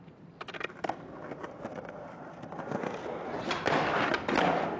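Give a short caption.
A skateboard rolling, its wheel noise growing louder.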